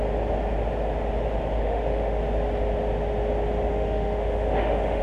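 Steady low rumble with a constant hum of crane machinery running, with a short brighter sound about four and a half seconds in.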